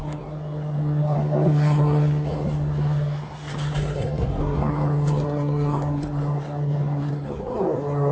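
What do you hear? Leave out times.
A steady engine drone whose pitch drops in steps over the half-minute.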